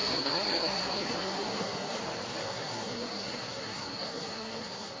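Cobra low-floor tram passing close and pulling away, its running noise and a steady high-pitched wheel squeal slowly fading.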